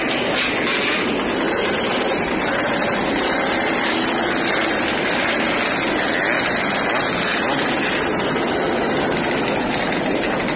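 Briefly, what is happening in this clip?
Many Yamaha RX-King two-stroke motorcycles running together in a crowd, their engines and exhausts blending into one loud, steady din.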